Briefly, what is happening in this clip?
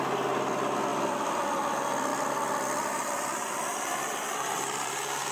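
Kubota M6240SUH tractor's four-cylinder turbo-diesel engine running steadily through an aftermarket exhaust pipe.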